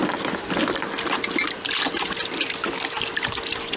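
Water sloshing and splashing in a plastic tub holding koi as it is carried along in a garden cart, in an irregular run of splashes and knocks.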